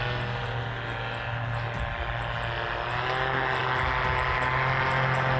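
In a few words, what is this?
drone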